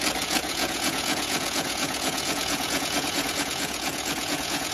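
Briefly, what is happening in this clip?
Outsole stitching machine running steadily in a fast, even mechanical clatter as a boot's sole is stitched.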